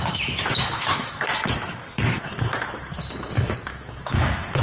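Table tennis rally: the ball clicking off the bats and the table in an irregular run of sharp knocks.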